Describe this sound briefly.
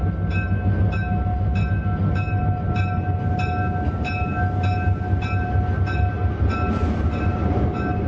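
Diesel locomotive pulling slowly into the station.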